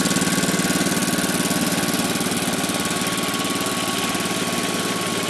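One-cylinder Wisconsin engine of a Sears and Roebuck 5,000-watt Powerhouse generator running steadily at a fast, even beat through a new muffler, the generator charging.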